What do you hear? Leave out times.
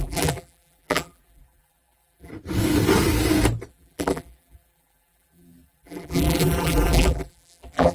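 Round file in a file-holder guide rasping across a chainsaw chain's cutter.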